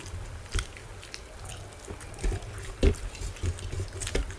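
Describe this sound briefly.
Close-up eating sounds: chewing and mouth smacks from people eating rice and vegetables by hand, mixed with fingers scraping and tapping on steel thali plates. Irregular short clicks throughout.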